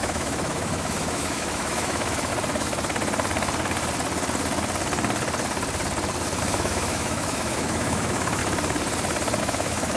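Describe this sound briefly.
Coast Guard MH-60T Jayhawk helicopter running on a ship's flight deck, rotor turning and twin turboshaft engines running in a steady din with a thin high whine on top.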